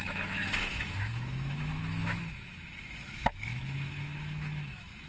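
The Mercury Grand Marquis's 4.6-litre V8 revving up twice, heard from inside the stripped cabin, with a single sharp bang between the two revs a little past halfway.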